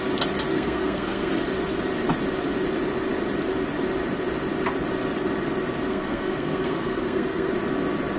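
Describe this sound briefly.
Fish and long beans in a laksa-spice sauce simmering and sizzling in a wok, a steady hiss, with a few short knocks of the spatula against the wok.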